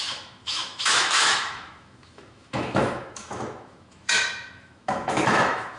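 A run of sharp wooden knocks and clunks, in loose pairs about a second apart; one knock near the middle rings briefly.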